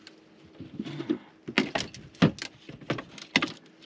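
A string of sharp knocks and clicks as an RV's exterior propane compartment hatch is worked open and a propane hose with its fittings is handled, the loudest knocks coming about halfway through.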